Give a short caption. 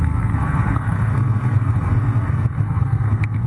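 Steady, loud rumble of wind buffeting the microphone of a camera on a moving bicycle, with the sound of car traffic on the road.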